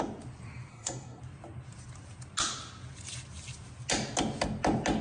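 Cutters and pliers working a steel cotter pin in a tie-rod end's castle nut, bending and trimming it: a few separate sharp metal clicks, one louder snip about two seconds in, then a quick run of clicks and taps over the last second and a half.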